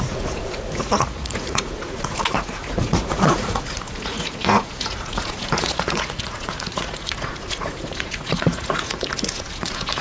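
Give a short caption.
Chihuahuas chewing pieces of raw sweet bell pepper.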